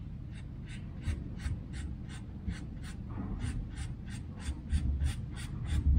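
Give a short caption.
Paintbrush stroking oil onto a sanded wooden beam.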